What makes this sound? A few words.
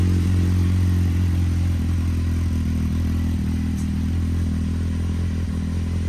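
motorcycle engine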